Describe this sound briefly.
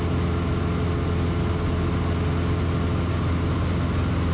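Super Decathlon's four-cylinder Lycoming engine and propeller running steadily at cruise, heard from inside the cockpit as an even, low drone.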